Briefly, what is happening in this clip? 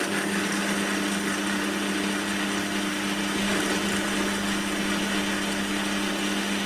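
Bosch MUM5 kitchen machine's blender attachment running steadily, puréeing strawberries and banana. A few clicks come first.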